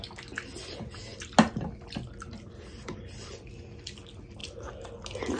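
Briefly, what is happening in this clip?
Wet chewing and mouth sounds of people eating pork momo dumplings, with many small smacks and ticks.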